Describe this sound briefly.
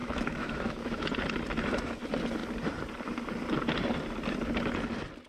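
Mountain bike riding over rough trail: continuous tyre and drivetrain rumble with frame and chain rattle.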